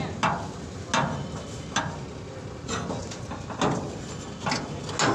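Sharp metallic clicks and knocks of wheel-securing hardware, a belt and a steel stopper, being fitted against a car's tyre on a car-carrier truck's perforated steel deck. A few come singly, then a quick cluster near the end.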